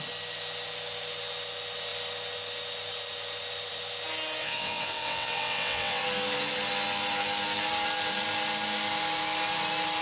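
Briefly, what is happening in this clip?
CNC gantry milling machine's spindle running with an end mill cutting aluminium: a steady whine of several held tones, with other tones gliding up and down.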